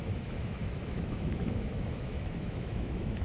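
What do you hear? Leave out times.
Wind buffeting the microphone.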